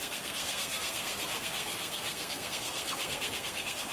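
Damp cotton chamois rubbing in small circles over the waxed leather toe of a shoe, a soft, steady rub. It is buffing off the clouded coat of hard mirror-gloss wax to a light shine, before the next layer goes on.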